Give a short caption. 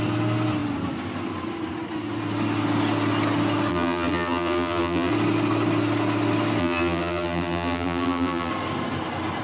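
Tank engine running.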